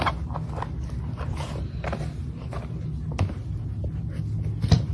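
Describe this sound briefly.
Dachshund puppies mouthing and tugging at a canvas slip-on shoe: faint scuffing, rustling and small chewing clicks, with a few sharper clicks, over a steady low hum.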